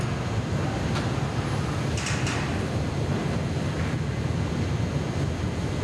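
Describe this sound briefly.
A steady low mechanical drone runs unchanged throughout.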